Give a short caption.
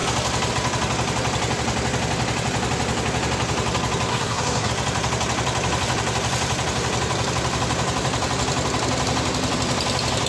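Inboard engine of a small motorized river boat running steadily under way, with a fast, even chugging beat.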